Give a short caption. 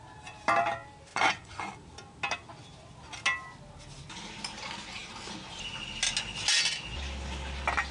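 An electric power tool runs with a steady whine that wavers in pitch.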